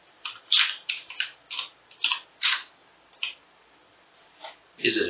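Typing on a computer keyboard: about a dozen separate key clicks at an uneven pace, most of them between a half and three and a half seconds in, with a couple more just before a voice comes in near the end.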